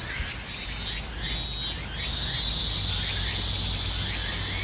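Outdoor animal sounds: faint short chirps, and a high, shrill insect-like drone that starts in two short bursts about a second in, then holds steady.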